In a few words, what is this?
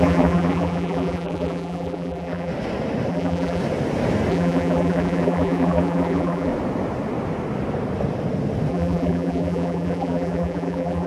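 wind noise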